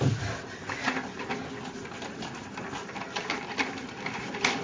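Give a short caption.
Wheeled office chair rolling fast across the floor, its casters and frame rattling and clattering with many small knocks as the rider pushes it along.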